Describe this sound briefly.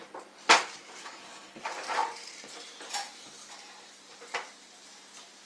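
Plastic baby push walker clicking and rattling as a toddler pushes it over carpet, in scattered small knocks.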